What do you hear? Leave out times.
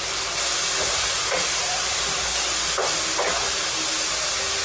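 Chicken sizzling steadily in a pan on the stove while a wooden spoon stirs it, knocking sharply against the pan a few times.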